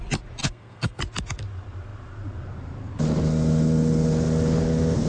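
A quick string of sharp knocks and scrapes right after a motorcycle crash, as the fallen bike's camera comes to rest. About three seconds in this cuts to a Yamaha MT-07's parallel-twin engine running steadily at road speed with wind rush, its pitch shifting slightly near the end.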